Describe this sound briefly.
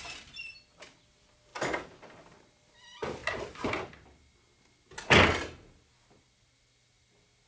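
A door being handled: a series of knocks, thuds and rattles.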